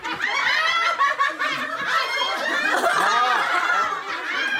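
A group of people laughing together, with overlapping voices and chatter throughout.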